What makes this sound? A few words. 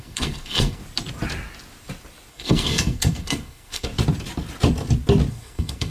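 power tool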